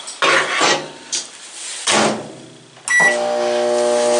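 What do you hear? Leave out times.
A few sharp knocks and clatters.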